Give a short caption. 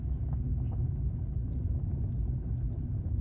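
Car driving on a gravel road, heard from inside the cabin: a steady low rumble of engine and tyres on gravel, with a few faint scattered clicks.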